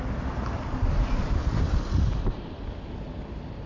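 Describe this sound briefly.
Road traffic noise: a steady rumble of vehicles.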